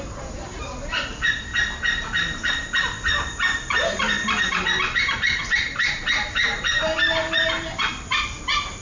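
An animal calling in a rapid, even series, about three or four calls a second, for some eight seconds. The calls start about a second in and swell before fading near the end.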